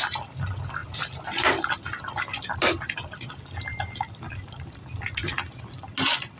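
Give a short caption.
A metal spoon stirring a simmering chicken stew in a wide metal pan: scattered short scrapes and clinks against the pan, with the sauce sloshing in between.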